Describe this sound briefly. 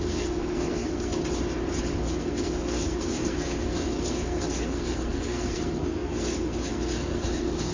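Plastic-gloved hands rolling a ball of moist mixture between the palms, giving quick soft crinkling and squishing.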